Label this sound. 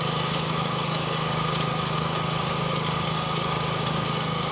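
rice transplanter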